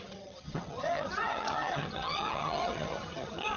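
Men's voices calling out over the ground fight, with a short low thump about half a second in.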